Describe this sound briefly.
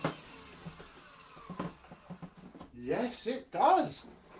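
Hoover Sonix 2100-watt cyclonic cylinder vacuum cleaner switched on and run over a rug.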